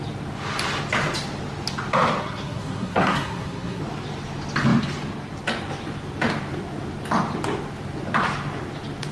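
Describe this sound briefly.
Fresh ambarella (sloek mkak) leaves being plucked and snapped off their stems by hand.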